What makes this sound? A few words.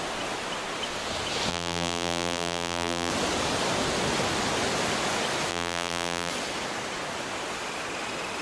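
ocean waves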